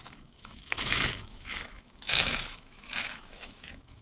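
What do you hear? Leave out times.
Dry soap flakes and thin soap strips crumbled and crushed between the fingers, in repeated bursts of crisp crunching.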